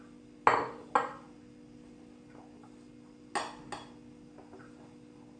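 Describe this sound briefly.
Sharp clinks of glass and ceramic against a stone countertop: a glass water jar set down and a ceramic mixing bowl knocking while stiff flour dough is kneaded by hand.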